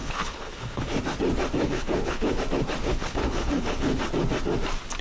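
Microfiber cloth buffing a small brass tag on a plastic tray: quick, even back-and-forth rubbing strokes that stop about five seconds in.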